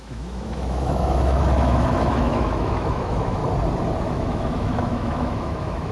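A motor vehicle driving past close by: engine and tyre noise building over about a second, then slowly fading.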